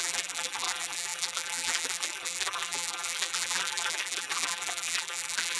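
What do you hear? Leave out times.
Small plastic LEGO balls clattering and rolling through the chutes and paddle wheel of a LEGO Great Ball Contraption (GBC). It is a constant dense patter of hard plastic-on-plastic clicks.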